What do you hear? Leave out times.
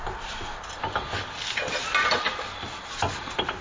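Jeep Wrangler JK front axle shaft being slid by hand through the steering knuckle, its metal parts knocking and scraping against each other in irregular clicks.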